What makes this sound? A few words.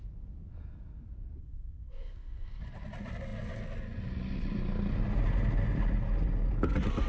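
dragon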